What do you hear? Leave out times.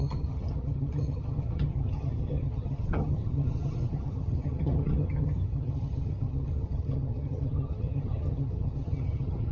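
A W-class tram running along the track with a steady low rumble and rattle.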